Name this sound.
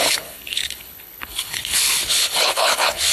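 pencil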